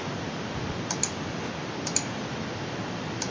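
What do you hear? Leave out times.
Computer mouse clicks, about six quick double-clicks or press-and-release pairs at uneven intervals, over a steady background hiss.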